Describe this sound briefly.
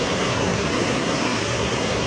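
The Marsyangdi River rushing over rocks.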